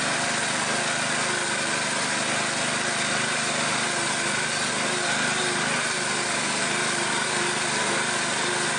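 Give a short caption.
Small engine of a tracked all-terrain vehicle running steadily while it drives through snow, heard from inside the cab.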